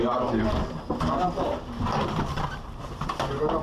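Indistinct voices talking, with several sharp clicks and knocks as a glass exit door is pushed open and passed through.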